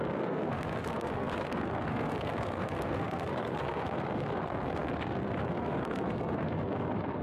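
Steady, loud wind rushing over a phone microphone on the deck of a moving boat, with a few light crackles.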